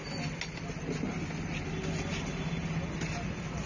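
Roadside street noise: a steady low hum of road traffic with faint voices in the background. Twice, a sharp clink of a steel serving spoon against steel pots, about half a second and just over a second in.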